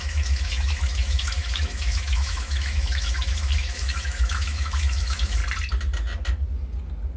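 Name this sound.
water tap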